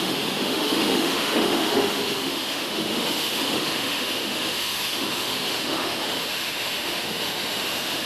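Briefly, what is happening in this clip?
High-pressure washer wand spraying water onto a semi truck.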